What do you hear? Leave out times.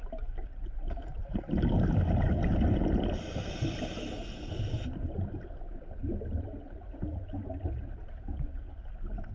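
A scuba diver breathing through a regulator, heard underwater.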